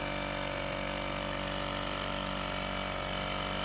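A small engine running steadily at an even speed, loud and close.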